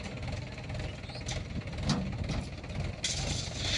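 Tractor diesel engine running with a steady, knocking beat. From about three seconds in, a rushing hiss joins it as the gravel load slides off the tipping trolley.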